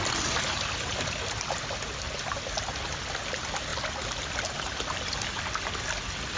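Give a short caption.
Heavy-rain runoff water trickling and splashing along a concrete gutter, with many small splashes.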